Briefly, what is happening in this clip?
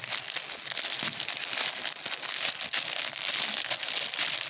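Thin plastic courier mailer bag being torn open by hand: crinkling and tearing polythene.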